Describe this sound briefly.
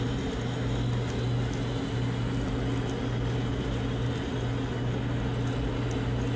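Z scale model passenger train running along the track: a steady low hum with a few faint light ticks.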